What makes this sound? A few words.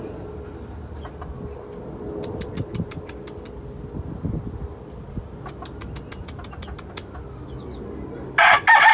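rooster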